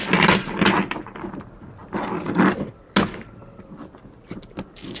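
Tarot cards being handled and shuffled in two short rustling spells, then one sharp tap about three seconds in, with a few light clicks after.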